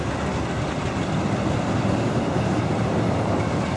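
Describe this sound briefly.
Antique parade cars driving slowly through a wooden covered bridge: several old engines running with a steady low rumble, heard from inside the bridge.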